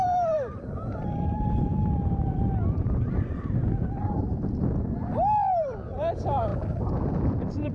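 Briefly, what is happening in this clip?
On-ride sound of a Vekoma Space Warp launched roller coaster at speed: a heavy, constant rush of wind buffeting the rider-mounted microphone.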